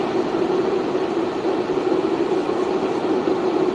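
Steady low background noise with a faint continuous hum.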